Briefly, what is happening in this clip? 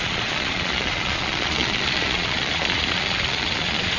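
Steady hiss of rain mixed with the rumble of city traffic.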